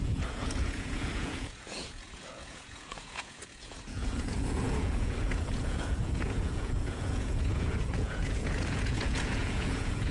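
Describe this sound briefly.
Kona Honzo ST hardtail mountain bike riding down a dirt singletrack: a steady rumble of knobby tyres on dirt, with rattles and ticks from the bike.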